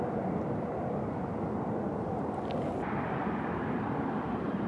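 Steady outdoor city ambience, a low rumble of distant traffic. About three seconds in, the upper hiss drops away and the rumble carries on.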